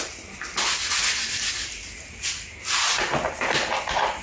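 Light brown sugar trickling from a plastic bag onto custard in a ramekin, a faint soft hiss about half a second in. From about two and a half seconds in, the plastic sugar bag crinkles as it is handled, a run of small crackles.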